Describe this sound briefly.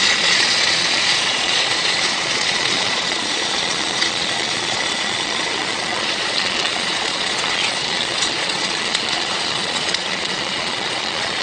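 Sliced meat hitting hot oil in a camping pot on a gas canister stove.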